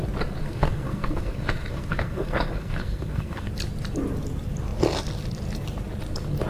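Close-miked eating sounds: biting and chewing on pieces of bamboo shoot and pork curry, a string of short crisp clicks and crunches at irregular intervals. A steady low hum runs underneath.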